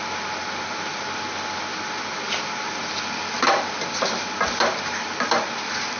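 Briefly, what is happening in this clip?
A wooden spoon stirring a thick onion-and-spice masala in a metal pot, frying the spices through.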